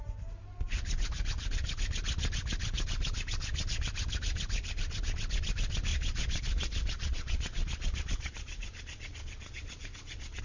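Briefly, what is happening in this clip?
Hands rubbing together right up against a Blue Yeti microphone.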